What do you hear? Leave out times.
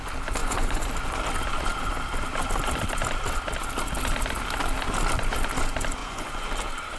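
Mountain bike ridden over a rough forest trail: the frame and components rattle and knock over roots and bumps, with tyres on dirt and wind rumble on the helmet camera microphone.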